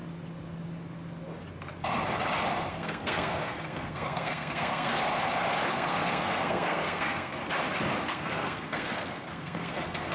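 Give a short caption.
Excavators demolishing a concrete building.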